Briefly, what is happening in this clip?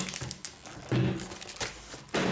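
Cardboard packaging and a glass bathroom scale being handled.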